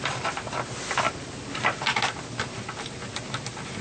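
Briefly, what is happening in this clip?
Scattered clicks, taps and short scrapes of hands handling a B&W Nautilus-type tweeter pod and the wooden speaker cabinet while the tweeter is refitted.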